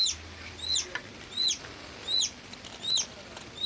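Freshly hatched chicken chick peeping: short, high, downward-sliding peeps repeated evenly, about six of them, roughly one every two-thirds of a second.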